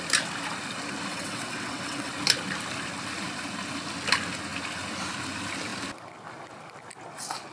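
Shallow creek water trickling over rocks, a steady rush with three short sharp ticks over it. It cuts off suddenly near the end, leaving a much quieter outdoor background.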